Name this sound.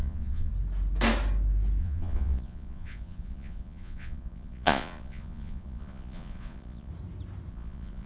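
clinks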